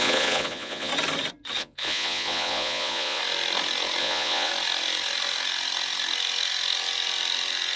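Jigsaw cutting into a baseboard, back-cutting the excess behind a 45° miter. It starts abruptly, stops twice briefly about one and a half seconds in, then runs steadily.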